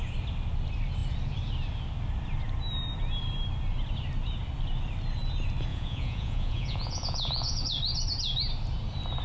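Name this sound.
wild turkey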